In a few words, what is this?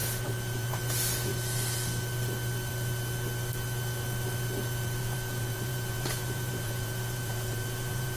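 electrical hum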